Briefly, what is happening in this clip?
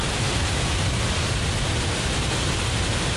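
Steady rushing of a waterfall pouring over rock ledges into a pool.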